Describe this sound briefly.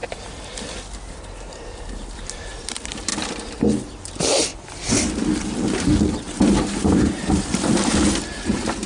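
Potting compost being broken apart and rummaged through by hand for potatoes.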